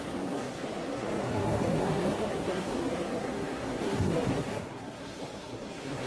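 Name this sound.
wind noise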